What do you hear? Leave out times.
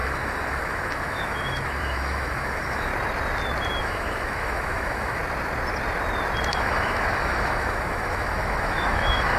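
Wind rushing and buffeting over an outdoor nest-cam microphone.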